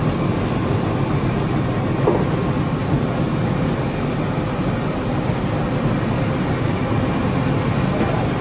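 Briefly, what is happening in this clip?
6N70 mini rice mill with a 10 hp motor running steadily while milling paddy, a continuous mechanical hum and rush of grain through the machine.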